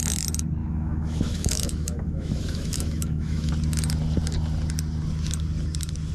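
Spinning reel being cranked to bring in a hooked fish, its gears whirring with irregular clicks and ticks, over a steady low hum.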